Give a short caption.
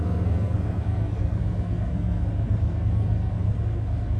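MPI HSP46 diesel-electric locomotive powering up to pull a commuter train away from a station, its engine running hard with a deep drone over the rumble of bi-level coaches rolling past on the rails.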